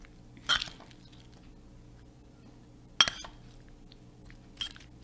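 Metal fork and knife cutting and clinking in a salad bowl: a few short clinks, the loudest about three seconds in, over a steady low electrical hum.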